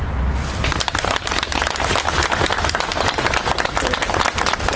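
A small crowd applauding by hand, the clapping starting about a second in.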